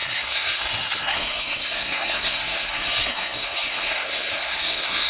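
Miter saw running with a high motor whine as its blade cuts a laminate floorboard to length; the whine drops a little in pitch about two seconds in.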